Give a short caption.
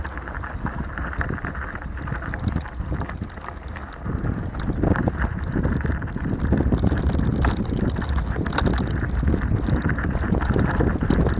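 Mountain bikes rolling over a gravel dirt track: tyres crunching and parts rattling with many small clicks, over steady wind buffeting the microphone.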